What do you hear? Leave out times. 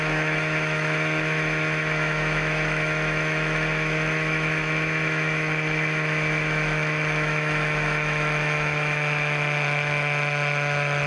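DLE-20 single-cylinder two-stroke gas engine of an RC aerobatic plane running at a steady high throttle, heard through a camera mounted on the plane. The pitch holds steady.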